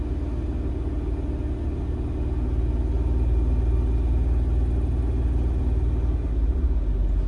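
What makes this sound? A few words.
car engine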